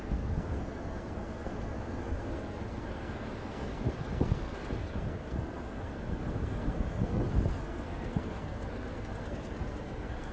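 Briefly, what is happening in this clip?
Wind rumbling on the microphone over a steady engine hum, swelling a little louder now and then.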